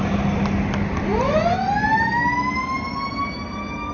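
Fire truck siren starting up about a second in, winding quickly up in pitch and then holding a high, steady wail.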